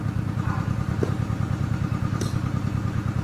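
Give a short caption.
A small engine idling steadily with a low, even drone.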